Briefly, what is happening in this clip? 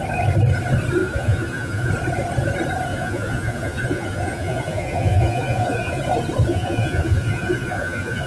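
Cabin noise of a car driving slowly: a low road and engine rumble that swells now and then, with a faint steady high whine.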